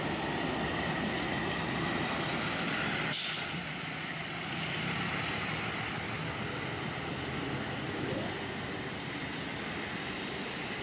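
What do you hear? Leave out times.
MLW diesel-electric locomotive passing slowly.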